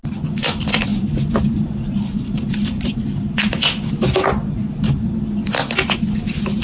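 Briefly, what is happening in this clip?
Felt-tip marker scratching and scraping on paper as a drawing is coloured in, with scattered sharp clicks, over a steady low hum.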